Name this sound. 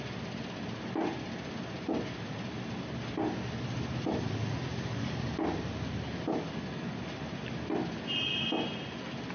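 wooden stool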